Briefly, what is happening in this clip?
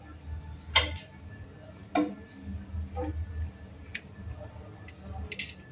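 Putty knife clicking and tapping against a ceramic tile while non-sag epoxy is spread on its back.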